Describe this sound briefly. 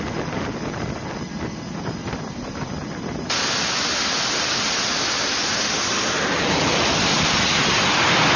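F/A-18 jet engines running at high power on a carrier flight deck.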